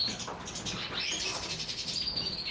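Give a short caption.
A flock of caged Siberian goldfinches twittering and singing all together, with wings fluttering.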